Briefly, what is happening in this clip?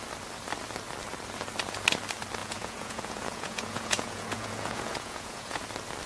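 Steady rain pattering on a tent roof.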